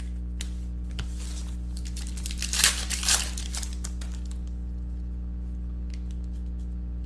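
A foil Panini Prizm football card pack being torn open and crinkled by hand, the ripping loudest about two and a half to three and a half seconds in, with a few light crackles before and after. A steady low electrical hum runs underneath.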